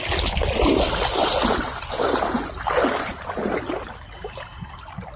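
Sea water splashing and sloshing in irregular strokes, growing fainter near the end.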